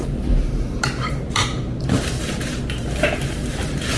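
A few short clinks and scrapes of a utensil against a dish, about one to two seconds in, over a steady low hum.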